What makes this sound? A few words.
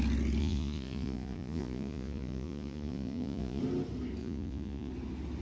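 vehicle engine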